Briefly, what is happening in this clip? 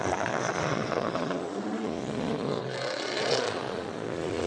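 Prior Design widebody BMW M6 revving and accelerating in several pulls. The engine pitch climbs and falls again and again.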